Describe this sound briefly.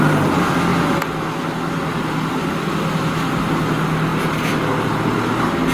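Kubota tractor's diesel engine running steadily under load while working dry field soil. The sound changes abruptly several times where separate clips are cut together.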